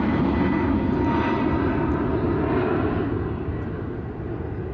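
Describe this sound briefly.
Airbus A319 jet engines at takeoff power as the airliner climbs away: a loud rushing roar with a high whine that slowly falls in pitch.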